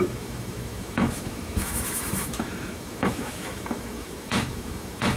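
Chalk on a blackboard: about five sharp taps as points are dotted onto a graph, with a short soft scratch of a chalk stroke between them. The last two taps are the loudest.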